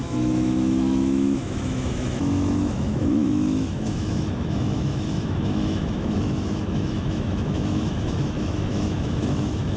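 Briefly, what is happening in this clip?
Supermoto motorcycle engine accelerating hard through the gears, its pitch climbing again and again with a short break at each gear change.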